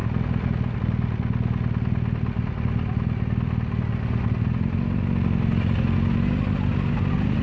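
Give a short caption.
BMW R1200GS LC's boxer-twin engine slowing on the overrun, its note falling as the bike decelerates.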